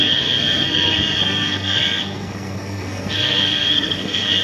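Jeep-mounted fogging machine running: a steady low drone under a loud, high buzzing whine that drops away about two seconds in and comes back about a second later.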